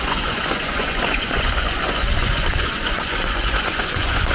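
Muddy creek water pouring steadily through a small makeshift sluice gate and splashing into the stone channel below.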